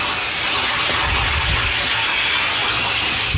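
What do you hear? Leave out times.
Handheld bathtub shower head spraying water over a wet dog's coat, rinsing out the shampoo: a steady hiss of running, splashing water. A few dull knocks come through at intervals.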